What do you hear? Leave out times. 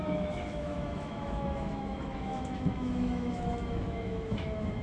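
Sofia metro train pulling into the station platform, its motor whine falling in pitch as it slows.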